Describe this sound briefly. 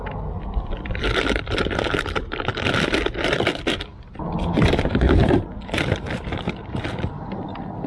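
Fishing lures and tackle being handled: irregular clicks, rattles and scrapes of hard-bait lures and their hooks against a plastic tackle box.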